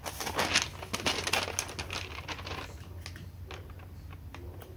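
Paper rustling and handled, with short irregular scratching strokes of writing on the sheet.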